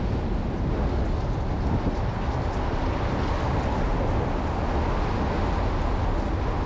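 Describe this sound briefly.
Steady wind rush on the microphone of a riding cyclist, mixed with road and tyre noise on wet city streets and a faint steady hum.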